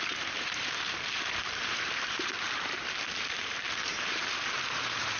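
Bicycle tyres rolling over a trail covered in dry fallen leaves: a steady crackling rustle with scattered sharp clicks on a bumpy ride.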